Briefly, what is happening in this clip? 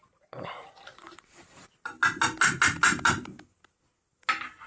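Steel ladle clinking and scraping against an iron kadai and a steel pot while buttermilk kadhi is stirred.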